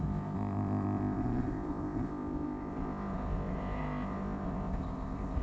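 RPS Hawk DLX dual-sport motorcycle's single-cylinder engine running steadily at sustained high revs around 62 mph, holding a constant pitch. Wind rumbles over the microphone underneath.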